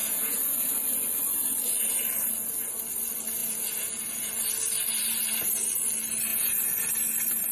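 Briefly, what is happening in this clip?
Abrasive waterjet cutting machine's high-pressure jet cutting through sheet material.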